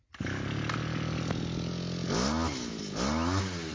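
Hitachi CG33 brush cutter's two-stroke engine running steadily, then revved up and let back down twice with the throttle near the end.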